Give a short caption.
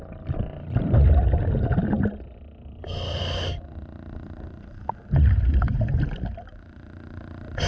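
A diver breathing through a regulator underwater.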